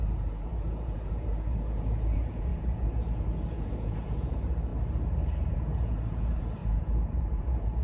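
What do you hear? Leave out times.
Heavy diesel engine running steadily under a low rumble, with a faint steady high tone over it.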